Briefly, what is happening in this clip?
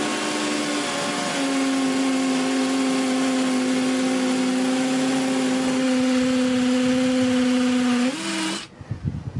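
Two Makita 18V cordless hammer driver-drills running together, drilling into a concrete block: a steady motor whine over a dense grinding hiss.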